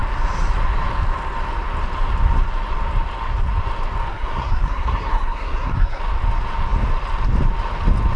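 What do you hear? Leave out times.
Wind rumbling over the microphone of a cyclist riding through city traffic, with road and vehicle noise and a steady high-pitched hum over it.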